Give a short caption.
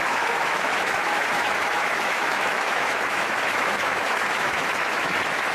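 Audience applauding.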